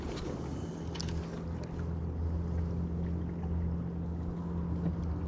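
Steady low hum of a small fishing boat's motor running, with a few light clicks about half a second in.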